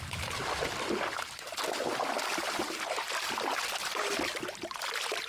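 Hooked largemouth bass splashing and thrashing at the lake surface as it is reeled toward the boat, a run of irregular splashes.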